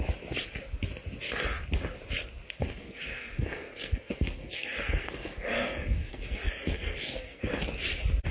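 Footsteps of a hiker walking through grass and turf on a mountain slope: a run of soft, irregular steps with low rumble on the phone's microphone.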